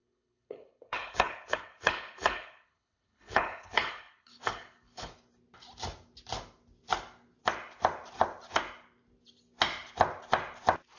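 Kitchen knife chopping on a wooden cutting board, first slicing green onion into rings, then cutting carrot into thin strips. The knocks come in quick runs of several strikes with brief pauses between.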